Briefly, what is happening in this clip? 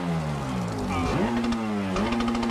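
Yamaha SuperJet 701 two-stroke twin engine revved in about four sharp blips, each rev rising quickly and dying away slowly. It is being blipped to blow water out after coming up out of the lake.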